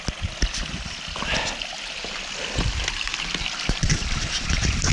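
Small hill stream trickling over rocks, with scattered clicks and knocks from the head-mounted camera being handled.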